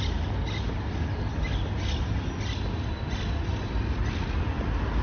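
Outdoor promenade ambience: a steady low rumble of road traffic and wind, with short footsteps on paving stones about twice a second.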